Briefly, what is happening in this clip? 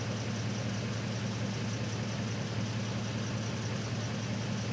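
Truck engine idling steadily, an even low hum that does not change.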